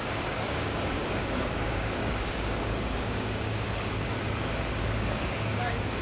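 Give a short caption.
Jet aircraft engines running loud and steady.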